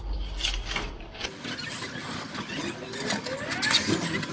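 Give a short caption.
Handling noise from gloved hands working along the edge of a fibreglass-laminated shelf: scattered clicks, rubbing and scraping, with a few short rising squeaks.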